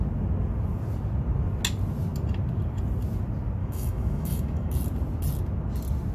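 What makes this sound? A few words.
ratchet wrench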